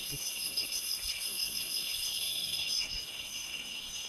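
A steady chorus of chirping crickets, with short high chirps repeating about once a second over a continuous trill.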